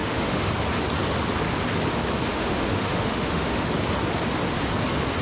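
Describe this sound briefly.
Mountain stream rushing and splashing in white water over and around large boulders: a steady, unbroken rush.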